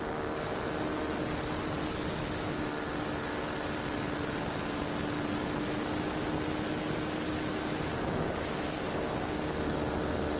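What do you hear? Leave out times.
A 1.20-size nitro glow engine on a radio-controlled model plane running steadily in flight, heard close up from a camera mounted beside the engine.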